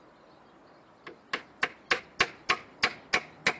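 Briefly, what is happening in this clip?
Hammer driving nails into the timber of a workbench.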